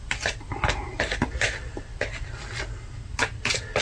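Spoon tapping and scraping against a plastic bowl while eating: a run of sharp, irregular clicks.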